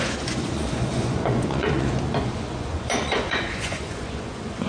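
Open-end spanners clinking on a tie rod and its lock nut as the nut is run up and locked against the outer tie rod end. The clinks come as a few scattered metallic clicks, with a small cluster about three seconds in.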